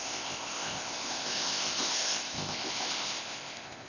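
A lit ground firework hissing steadily as it sprays sparks, swelling louder about one and a half seconds in and easing off near the end.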